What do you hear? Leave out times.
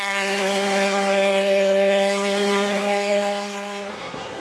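Suzuki Swift GTi race car's four-cylinder engine running hard at high revs on a steady note.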